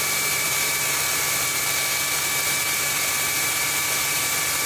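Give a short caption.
CNC milling machine's spindle running with a fly cutter facing the top of a metal block: a steady whirring hiss with a few steady whine tones.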